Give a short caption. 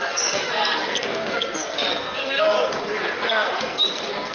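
A basketball dribbling on a gym court amid crowd chatter and shouting, echoing in a large hall.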